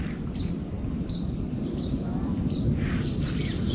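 A bird repeating a short, high chirp at an even pace, about every two-thirds of a second, over a steady low outdoor rumble.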